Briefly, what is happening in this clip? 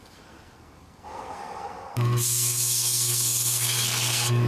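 Sandpaper rubbing against a wooden bowl spinning on a lathe, in several stretches broken by short gaps. In two of the stretches a steady motor hum sounds underneath.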